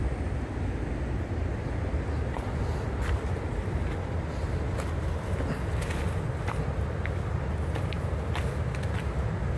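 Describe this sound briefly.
Steady rushing of a distant, flood-swollen river.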